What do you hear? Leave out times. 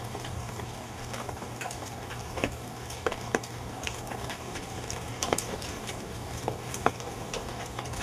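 Hail and rain coming down: a steady hiss dotted with irregular sharp ticks of stones striking the ground and nearby surfaces.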